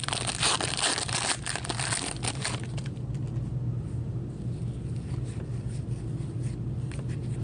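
Shiny wrapper of a hockey card pack crinkling and tearing as it is opened, for about three seconds. After that come only faint scattered ticks as the cards are handled, over a low steady hum.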